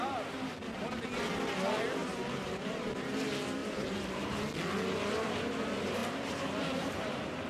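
Engines of several dirt-track midget race cars running flat out in a close pack, their overlapping pitches rising and falling as they go around the oval.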